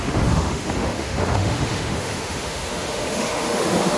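Pacific Ocean surf breaking and washing up a sandy beach, with wind gusting on the microphone.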